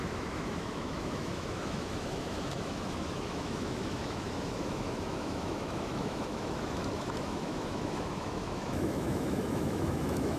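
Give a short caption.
Mountain stream rapids and a small cascade rushing over rocks.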